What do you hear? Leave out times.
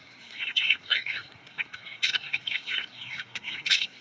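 Small flock of canaries chirping and twittering: quick runs of short, high calls in bursts, with brief lulls between them.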